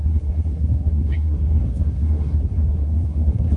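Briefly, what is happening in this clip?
Steady low wind rumble buffeting the microphone, with a few faint clicks.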